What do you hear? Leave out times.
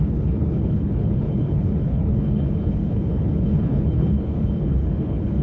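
Cabin noise of an Embraer 170 jet on the runway, heard from a seat over the wing: the GE CF34 turbofan engines running with a loud, steady low rumble and a faint steady high whine.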